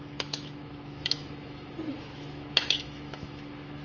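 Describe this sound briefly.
A metal spoon clinking and scraping against a ceramic plate and an aluminium cooking pot as herb-and-tomato masala is spooned onto rice. There are several short, sharp, irregular clinks over a faint steady hum.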